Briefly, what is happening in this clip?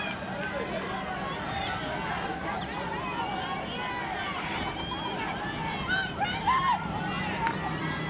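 Many voices shouting and cheering at once, spectators and teammates yelling encouragement to runners during a track race.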